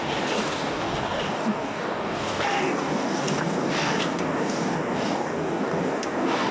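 Steady rushing noise of water and wind on the microphone, with a few faint ticks; the low rumble drops away abruptly about two and a half seconds in.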